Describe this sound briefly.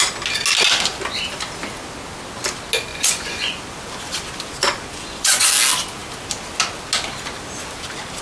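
Hands working around a truck's alternator and wiring harness: scattered metallic clinks, clicks and scrapes of wires, clips and small parts being handled.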